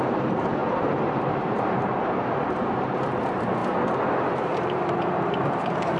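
Inside the cabin of a BMW 340i, the turbocharged inline-six runs at highway cruise with steady road and wind noise. The engine note rises slightly near the end.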